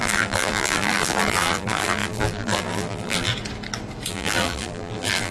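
Crinkling and rustling of a foil-lined instant pho noodle pouch and the plastic noodle tray as they are handled and opened, with many small sharp clicks and crackles. The sounds are busiest in the first half and thin out toward the end.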